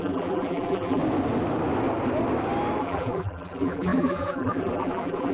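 Water splashing and rushing as a cart's wheels and a towed board plough through shallow floodwater: a loud steady wash with a brief dip about three and a half seconds in. Faint shouts ride over it.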